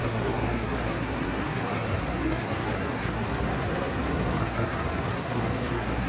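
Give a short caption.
Conveyor car wash tunnel running: water spraying and MCWW Crossover cloth wrap brushes spinning against a car, over a steady low machinery hum.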